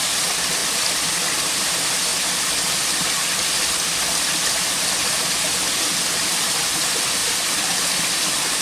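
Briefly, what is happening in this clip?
Small waterfall and cascade splashing over rocks into a stream: a steady, even rush of running water.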